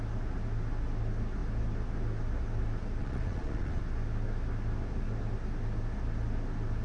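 Air conditioner running: a steady low hum under an even rushing noise of moving air.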